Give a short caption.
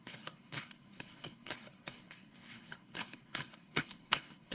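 A deck of tarot cards being shuffled by hand.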